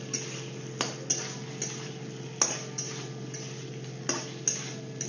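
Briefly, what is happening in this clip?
Metal spatula stirring fried potatoes and peas into masala in a metal wok.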